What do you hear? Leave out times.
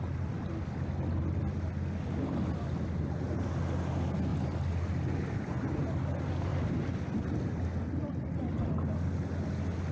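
Small waves lapping and washing onto a pebble beach in gentle swells, over a steady low rumble of wind on the microphone.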